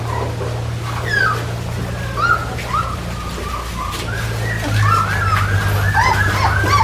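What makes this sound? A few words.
puppy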